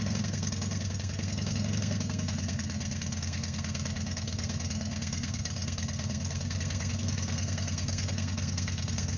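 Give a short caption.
Harley-Davidson V-twin motorcycle engine idling just after being started.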